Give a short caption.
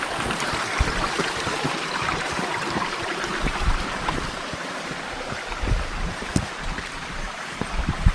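Steady rushing of a mountain stream beside a forest trail, with irregular footsteps on the stone path.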